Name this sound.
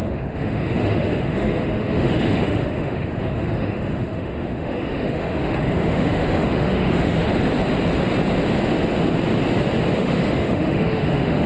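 wind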